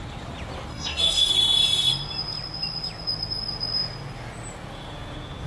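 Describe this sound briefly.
Slow city traffic heard from a moving car: a steady low rumble of engines and tyres.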